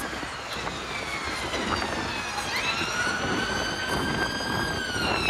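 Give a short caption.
Emergency vehicle siren wailing over steady street traffic noise.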